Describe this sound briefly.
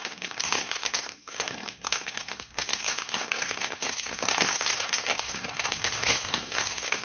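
A plastic foil Hot Wheels Mystery Models blind bag being handled and squeezed in the hand, crinkling continuously.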